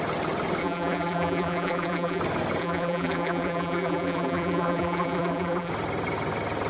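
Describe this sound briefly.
Tractor engine running steadily at idle.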